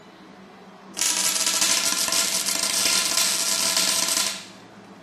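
MIG welder arc crackling and sputtering on a steel tube: a short tack weld that starts about half a second in, runs for about three seconds and cuts off sharply.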